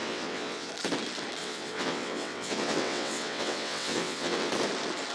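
Aerial fireworks bursting in quick succession: a dense, unbroken run of bangs and crackling with no let-up.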